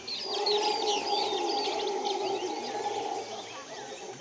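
Mantled howler monkeys roaring in the distant canopy: one long, drawn-out roar that starts about half a second in and fades away near the end. Many birds chirp and call around it in a dawn chorus.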